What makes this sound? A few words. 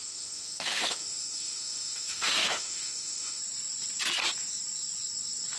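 insects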